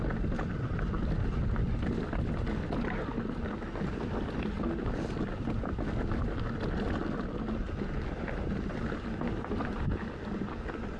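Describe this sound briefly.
Mountain bike rolling down a rocky dirt trail: tyres crunching over loose rock and the bike rattling, with many short clicks and knocks, under steady wind noise on the microphone.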